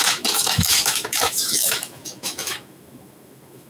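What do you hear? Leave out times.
A baseball card pack's wrapper being torn open and crinkled by hand.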